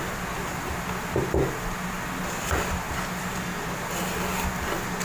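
A kitchen knife slicing through a raw carrot and knocking on a wooden cutting board: a few separate cuts in the first half, the loudest a close pair about one and a half seconds in, over a faint steady hum.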